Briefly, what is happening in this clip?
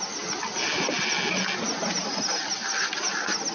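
Night insects, likely crickets, chirping in a steady train of rapid high pulses, with scattered sharp clicks and brief rustles over it.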